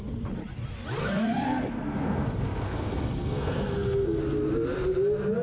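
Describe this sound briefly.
Brushless motors of a 6S FPV quadcopter whining with throttle.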